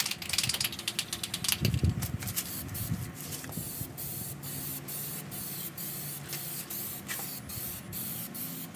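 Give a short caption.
Plasti Dip rubber-paint aerosol spraying in a long run of short, spitting spurts rather than a smooth hiss, the blotchy spray the owner puts down to a can that was not warmed before the first coat.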